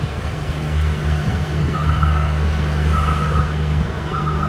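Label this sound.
train horn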